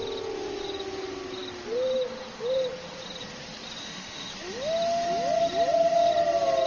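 Eerie night soundtrack: crickets chirping steadily about twice a second under long, overlapping howls that slide slowly down in pitch. Two short rising-and-falling calls come about two seconds in, and fresh howls swell up and hold about five seconds in.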